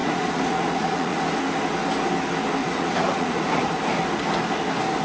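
A steady machine hum with a constant whine over an even hiss.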